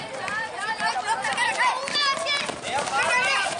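Children shouting and calling out over one another, many high voices overlapping without a break.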